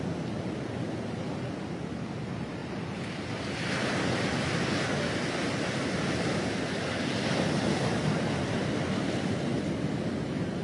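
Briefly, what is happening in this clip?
Outdoor noise: a low rumble with small bird chirps now and then.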